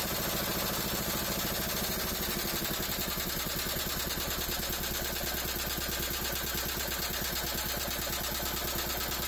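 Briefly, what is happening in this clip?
Honda single-cylinder petrol engine running on HHO gas.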